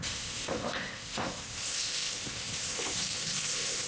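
Curry leaves sizzling as they hit hot coconut oil in a wok with fried shallots, garlic and chilli. The hiss starts suddenly just as they go in, and a spatula stirs through it with a couple of sharp knocks against the pan in the first second and a half.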